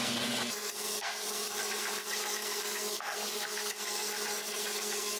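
Chef's knife mincing garlic on a wooden cutting board: soft taps and scrapes of the blade on the wood, with a few sharper knocks, over a steady hum.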